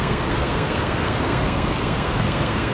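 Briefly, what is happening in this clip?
Shallow river rushing over rocks in a small rapid.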